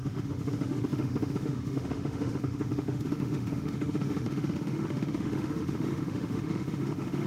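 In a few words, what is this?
motorcycle engine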